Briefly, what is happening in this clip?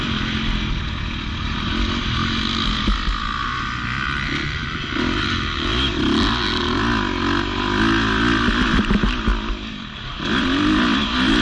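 KTM 250 SX-F four-stroke single-cylinder motocross engine, heard from on board as the bike is ridden hard. The engine repeatedly revs up and drops as the rider shifts gears and gets on and off the throttle.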